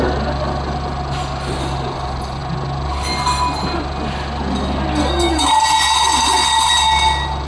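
A bell ringing: a faint, brief ring about three seconds in, then a much louder, sustained ringing from about five and a half seconds in that fades away just before the end.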